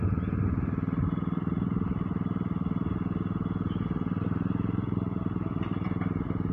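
Lawn mower engine running steadily, a constant even drone.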